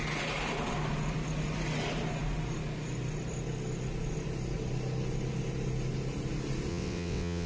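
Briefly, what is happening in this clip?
Steady low drone of a car rolling along a road under tow, heard from inside the cabin.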